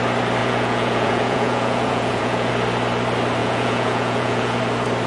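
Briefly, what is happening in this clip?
Steady mechanical drone: a low engine-like hum with a wide hiss above it, unchanging throughout.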